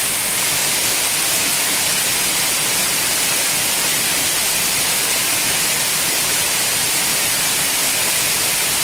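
Waterfall heard close up: falling water rushing in a steady, even hiss, mostly high-pitched, with no separate splashes standing out.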